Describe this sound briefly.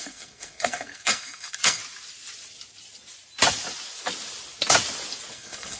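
Rustling of leaves and dry brush broken by many sharp snaps and cracks, some loud, as someone works and moves through a bamboo thicket.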